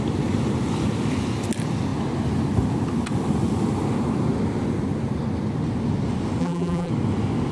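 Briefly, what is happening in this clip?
Strong wind on the microphone and rough surf making a steady, loud rumble, with a few faint clicks from hands working bait.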